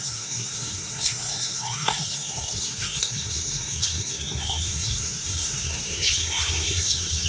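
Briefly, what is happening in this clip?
Steady high-pitched chirring of crickets or other insects.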